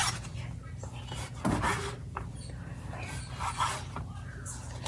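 Kitchen handling sounds as a chef's knife is brought to a baguette on a wooden cutting board, with one sharp knock a little under one and a half seconds in, over a steady low hum.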